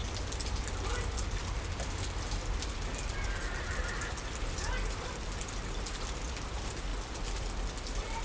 Chem. des Ronferons, Merville-Franceville-Plage, France - Summer Thunderstorm
Rain, Thunderstorm and animals, Zoom F3 and two mics Rode NT55.
Normandie, France métropolitaine, France, 20 July, 13:47